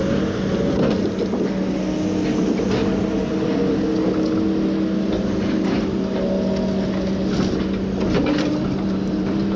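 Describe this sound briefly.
Tigercat T234 knuckleboom log loader's diesel engine running steadily under hydraulic load as the boom and grapple work, with scattered clunks of logs knocking together in the grapple.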